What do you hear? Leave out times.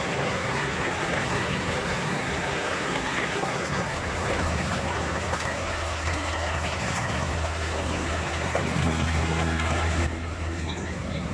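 Shallow forest creek trickling and running over stones.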